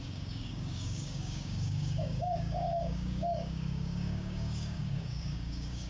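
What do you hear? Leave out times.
A dove cooing.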